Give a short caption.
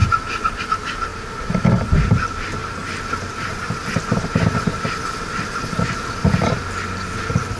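Honeybees buzzing steadily around an opened hive, with a few dull wooden knocks as hive boxes and covers are handled and set down.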